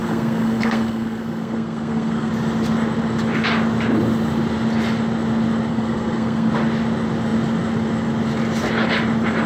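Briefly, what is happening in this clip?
Shinohara 52 offset printing press humming steadily, with several sharp metal clanks and knocks as the printing unit's guard cover is handled.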